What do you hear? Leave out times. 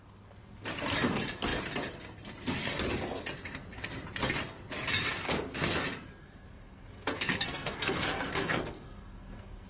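Scrap metal clattering and scraping as pieces such as a wire rack are shoved and shifted around a pickup truck bed, in about six rough bursts, over a steady low hum.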